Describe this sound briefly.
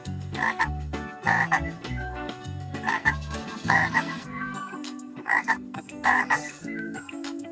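Frogs croaking.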